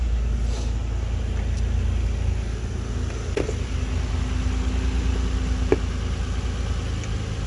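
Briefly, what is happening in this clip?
Nissan Maxima's 3.5-litre V6 idling steadily, heard from the open engine bay.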